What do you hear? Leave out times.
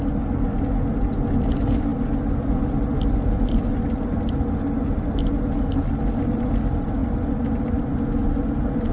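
Steady rumble of road and engine noise inside the cabin of a moving car.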